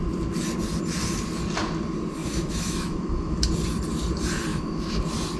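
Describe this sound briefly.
Chef's knife slicing through raw chicken breast on a bamboo cutting board: a series of short, soft slicing and rubbing strokes, the blade now and then scraping the board, over a faint steady hum.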